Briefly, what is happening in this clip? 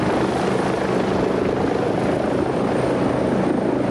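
Westland Wasp helicopter running steadily on deck, its turbine and rotors making a loud, unbroken noise with a thin high whine over it.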